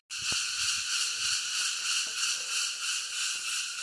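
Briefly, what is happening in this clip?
Cicadas buzzing in the forest canopy.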